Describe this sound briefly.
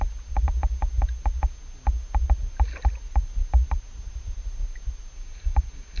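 River current heard underwater through a GoPro's waterproof housing.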